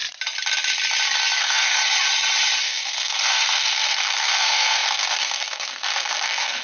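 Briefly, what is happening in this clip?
Small plastic beads and pearls pouring out of a plastic piping bag into a plastic bowl, a dense rattling patter with crinkling of the bag.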